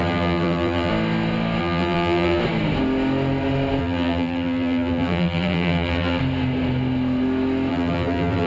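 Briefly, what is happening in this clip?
BMW 328i race car's straight-six engine heard from inside the cockpit at full racing pace. The engine note climbs under acceleration, drops sharply at upshifts and falls more gradually as the car slows for corners, several times over.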